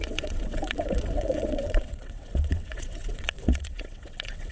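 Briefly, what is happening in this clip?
Water moving and bubbling, heard underwater over a reef at night, with a steady low rumble and many scattered sharp clicks.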